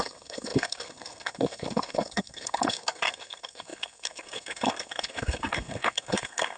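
A person eating with chopsticks, chewing close to the microphone: irregular wet clicks and smacks of the mouth, now and then a sharper tap.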